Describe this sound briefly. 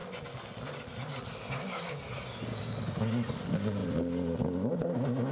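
Rally car engine revving hard up and down through a slide, with sharp crackles.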